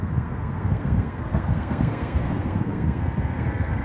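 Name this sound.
wind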